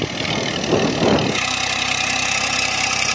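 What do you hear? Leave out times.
Tractor diesel engine running under load while pulling a reversible mouldboard plough through the soil.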